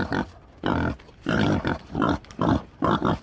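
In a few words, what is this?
wild boar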